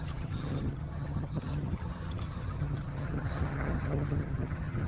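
Wind buffeting the camera microphone of a mountain bike descending a dirt trail at speed, over a steady low rumble of tyres on packed dirt, with a few small clicks and rattles from the bike.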